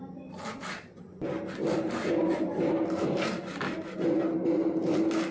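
Kitchen knife slicing green chillies on a wooden chopping board: a quick run of short cutting strokes, the blade scraping and tapping on the wood. A steady low hum sits underneath through the middle.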